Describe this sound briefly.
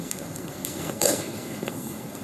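Sharp clicks of hard shoe heels on stone, about five of them spaced irregularly.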